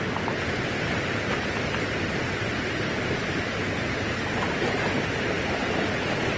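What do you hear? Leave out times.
Steady rush of water pouring through a dam's tailrace: an even, unbroken hiss.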